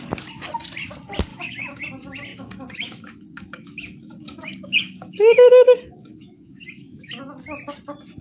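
Chickens clucking and calling in short high notes while feeding on scattered feed, with one loud squawk a little over halfway through; the calls thin out towards the end.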